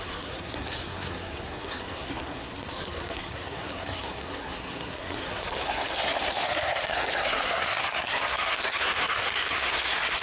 Chemin des Sablons, La Rochelle, France - Tagine cooking in the garden
Tagine cooking in the garden
ORTF DPA 4022 + Rycotte + Mix 2000 AETA + edirol R4Pro
Nouvelle-Aquitaine, France métropolitaine, France, 17 April, ~13:00